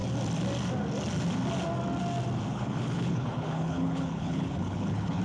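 Several demolition derby cars' engines running and revving together, loud and continuous.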